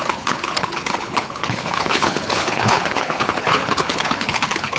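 Horses galloping through a burning brushwood bonfire: hooves striking the ground amid a dense, irregular crackle of burning branches.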